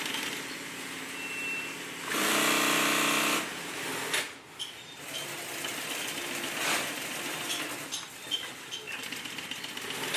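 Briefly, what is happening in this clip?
Industrial sewing machine stitching nylon webbing onto a fabric bag in short runs of rapid stitching, stopping and starting.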